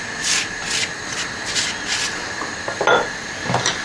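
Pastry brush swishing across a gözleme flatbread on a hot griddle, spreading olive oil in about four strokes. About three seconds in comes a sharp clink, with a lighter knock shortly after.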